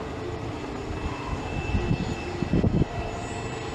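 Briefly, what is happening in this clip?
Airbus A321neo's Pratt & Whitney geared turbofan engines at taxi power: a steady whine over a rumble.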